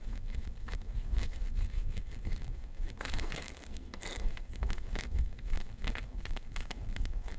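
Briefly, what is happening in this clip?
Handling noise: rustling of the brown paper covering the table, with scattered light clicks and taps as small wooden cutout pieces and paint pots are picked up and set down, over low bumps.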